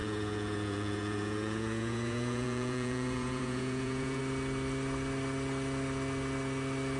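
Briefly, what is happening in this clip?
Brush cutter engine driving a belt-and-pulley high-pressure power sprayer pump, running fast and steady.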